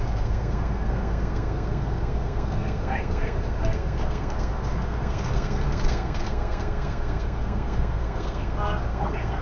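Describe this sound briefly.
City bus engine and road noise heard from inside the cabin near the front, a steady low rumble as the bus moves through traffic and drives along the road.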